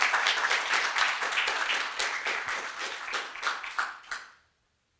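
Audience applauding, the clapping thinning to a few last separate claps and stopping about four and a half seconds in.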